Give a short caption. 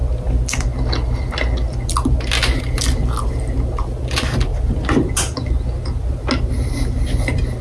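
A person chewing and crunching toast and hash browns close to the microphone, with many short clicks and crackles, over a low steady hum.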